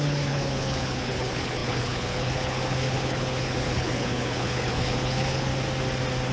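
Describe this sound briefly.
Onboard sound of a radio-controlled model plane in flight: its motor and propeller drone at a steady pitch over a rush of wind.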